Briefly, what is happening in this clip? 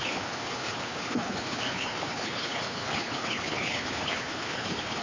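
Outdoor nature ambience: a steady hiss with scattered high chirping calls, and four sharp clicks.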